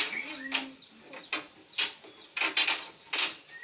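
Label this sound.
woodworking knocks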